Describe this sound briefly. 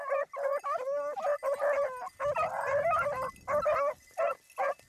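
A pack of beagles baying together, many overlapping hound voices calling almost without pause, as the dogs work to the rabbit after the shot.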